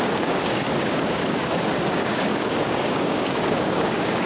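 Strong wind rushing and buffeting against the microphone in a steady, loud, noisy roar, the kind of gale that sends a tower crane's jib freely slewing round.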